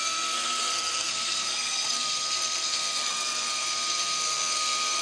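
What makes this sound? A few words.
die grinder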